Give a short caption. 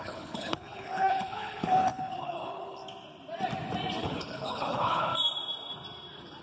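A basketball bounced on a hardwood gym court during play, with spectators' voices calling out over it.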